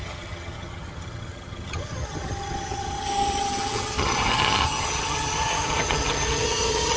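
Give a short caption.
Heavily loaded truck's engine running with a steady low rumble.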